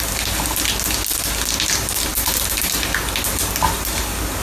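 Tadka of whole cumin seeds, curry leaves, chopped garlic and whole dried red chillies sizzling in hot oil in a nonstick pan, with frequent sharp, irregular crackles, while being stirred with a silicone spatula.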